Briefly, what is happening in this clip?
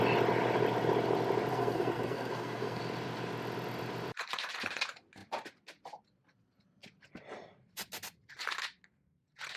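Compressed-air abrasive blasting of small cast-iron parts in a blast cabinet: a long, loud, steady hiss with a low hum, broken by two sudden cuts.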